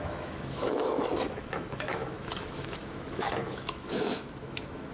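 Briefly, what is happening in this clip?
Wet squelching and tearing as a cooked lamb's head is pulled apart by hands in plastic gloves. It comes in irregular short bursts with a few small clicks.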